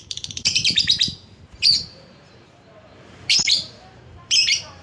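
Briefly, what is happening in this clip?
Lovebird calling.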